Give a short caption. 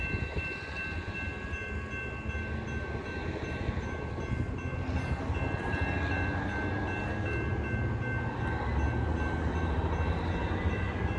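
Railroad grade-crossing bell ringing steadily while the signals flash.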